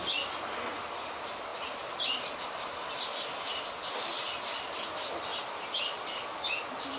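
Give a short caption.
Young puppies squeaking.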